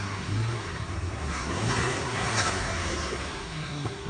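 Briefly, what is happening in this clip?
Parked performance car engines revved again and again.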